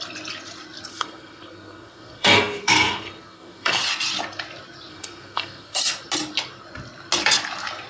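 Water poured into a stainless steel pot of peas in tomato sauce, and a metal ladle stirring the stew, knocking against the pot several times, the loudest knock about two seconds in.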